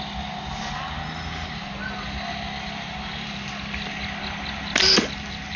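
A rubber-band slingshot fired once, about four and a half seconds in: one sharp, brief snap as the bands are released.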